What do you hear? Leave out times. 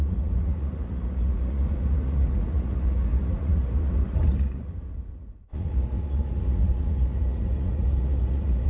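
Steady low rumble of a car's road and engine noise heard from inside the cabin while cruising on a motorway, with a few short thumps along the way.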